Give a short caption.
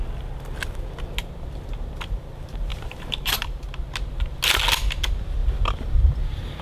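Scattered crunches, clicks and scrapes of footsteps and handling on a dry, leaf-littered dirt floor, over a steady low rumble.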